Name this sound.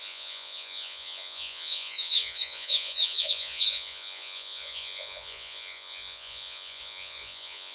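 songbird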